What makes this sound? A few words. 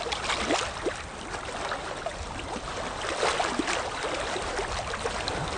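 water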